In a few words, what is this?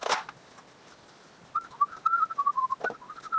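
whistling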